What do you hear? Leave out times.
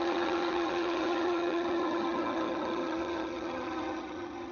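Electric Align T-Rex 500E RC helicopter with an MD500 scale body flying: a steady humming whine from its motor and rotors.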